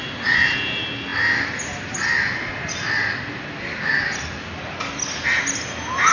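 A crow cawing over and over, a steady series of short harsh caws roughly one a second.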